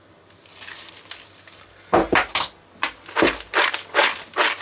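Popped popcorn dressed with olive oil and Parmesan being tossed in a bowl: after about two quiet seconds, rustling, crunching swishes come in a steady rhythm of about two or three a second.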